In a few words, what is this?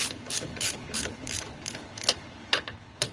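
ratchet wrench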